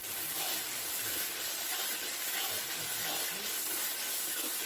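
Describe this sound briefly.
Food frying in hot oil in a steel wok over a wood fire, sizzling loudly with many small pops.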